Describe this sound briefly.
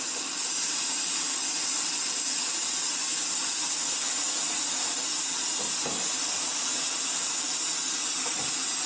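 Kitchen faucet spray running steadily into a stainless steel sink as it fills with water for a bleach soak. A few light knocks come as the plastic humidifier part is handled under the stream.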